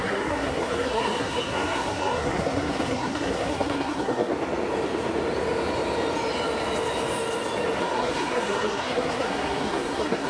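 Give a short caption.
Norfolk Southern GE Dash 9-44CW freight locomotive sounding a Nathan K5LA horn for a grade crossing: a long blast, a short one and another long one.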